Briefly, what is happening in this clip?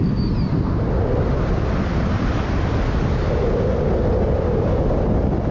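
Steady rumble of a car being driven, road and wind noise on the microphone.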